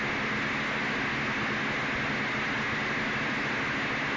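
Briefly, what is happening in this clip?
A quadcopter's motors and propellers in flight, heard from its onboard camera: a loud, steady rushing of prop wash and wind over a buzzing motor hum.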